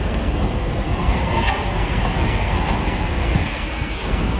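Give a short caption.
Steady low rumble of a passing vehicle.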